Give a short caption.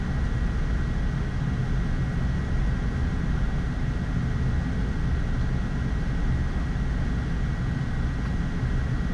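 Steady in-flight noise of a Boeing 787-8 on approach: a constant rush of airflow and engines, heavy in the low end, with a thin steady whine above it.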